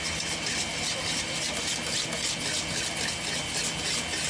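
Wire balloon whisk beating egg yolks and milk in a stainless steel bowl, its wires scraping the metal in quick, regular strokes. Under it, the steady hum of an electric mixer's motor whipping egg whites.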